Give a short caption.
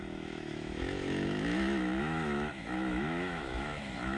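Yamaha YZ250F's single-cylinder four-stroke dirt bike engine, revving up and dropping back again and again as the throttle is opened and closed, its pitch rising and falling many times.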